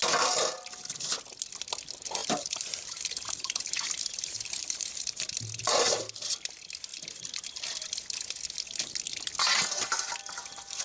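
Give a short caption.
Metal plates being scrubbed by hand and rinsed, with a steady scouring hiss, water splashing and dripping off the plates, and about five sharper clanks of the metal plates being handled.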